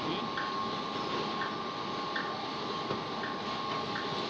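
Clay brick-making machine running: a steady mechanical din with a constant whine and short ticks repeating a little over once a second.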